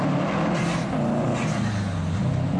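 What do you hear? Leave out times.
Subaru rally car's engine revving hard, its pitch climbing and dropping again and again through gear changes and lift-offs as it is driven sideways through tight tarmac corners, with some tyre squeal.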